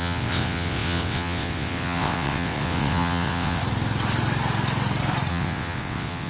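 A small engine running steadily nearby with a fast, even low throb, easing briefly about one and a half seconds in, with faint scattered clicks over it.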